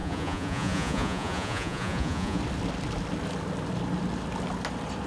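Sportfishing boat's engine running steadily at low speed, with wind on the microphone and sea water rushing along the hull. A single sharp click near the end.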